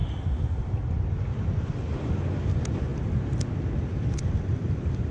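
Wind buffeting the microphone over the wash of water against the rocks, with a few sharp little ticks about three to four and a half seconds in.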